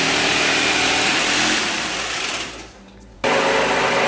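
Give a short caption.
Cabinet wood being cut.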